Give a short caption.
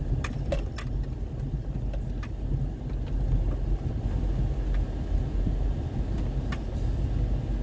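Inside a car driving slowly over an unpaved sandy road: a steady low rumble of engine and tyres.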